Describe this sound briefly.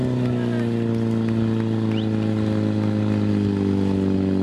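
Portable fire pump's engine running hard at high revs while it feeds water to the attack hoses.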